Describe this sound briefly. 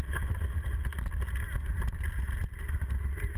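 Mountain bike riding fast over a dirt singletrack, heard from a GoPro mounted on the handlebars: a steady low wind rumble on the camera's microphone mixed with the bike rattling and clicking over the ground.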